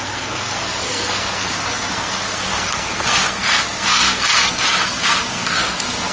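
Tongs scraping and turning a paratha in a flat pan over a wood fire, with the hot pan hissing in a run of about seven short strokes between about three and five and a half seconds in.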